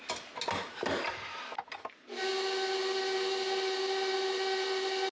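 A few clicks and knocks as the wire whisk is fitted to a KitchenAid Professional HD stand mixer. About two seconds in, the mixer's motor starts and runs steadily with a whine, whisking sugar and molasses. It drops out for an instant near the end.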